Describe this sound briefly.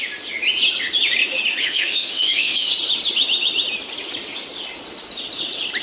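Small birds chirping and twittering in quick, overlapping calls.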